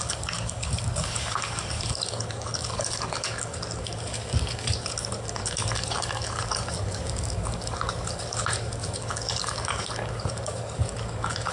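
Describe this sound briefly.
Shiba Inu eating soft jellied venison terrine from a stainless steel bowl: faint, irregular chewing with scattered short clicks of mouth and teeth.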